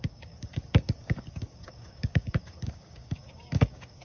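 Soccer balls being kicked and trapped, with footsteps, during a passing drill: a run of irregular dull thuds, the loudest about a second in and near the end.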